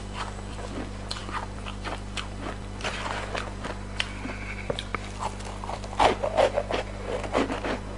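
Ice blocks dusted with matcha and milk powder crunching as they are bitten and chewed close to the microphone, a steady run of short crisp crunches and crackles, with a louder cluster of crunches about six seconds in.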